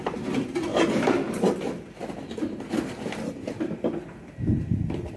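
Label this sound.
knocking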